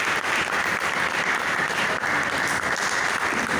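Audience applauding, many hands clapping steadily and tailing off near the end.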